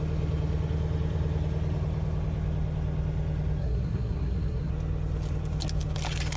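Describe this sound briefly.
Ford Shelby GT350R's 5.2-litre flat-plane-crank V8 idling steadily, heard from inside the cabin.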